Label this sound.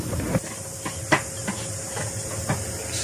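cutting board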